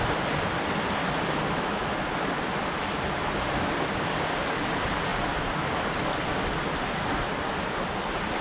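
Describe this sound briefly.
Lake Superior waves washing steadily against a rocky shoreline, a continuous surf that swells and eases gently, with wind blowing over it.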